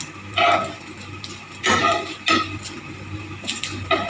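Metal tongs clinking and tapping against a nonstick frying pan as buns are turned in butter: four sharp clinks, each with a short ring.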